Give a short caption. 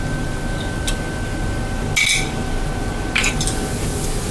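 Handling noises at an enamel milling drum: scattered metallic clinks and knocks.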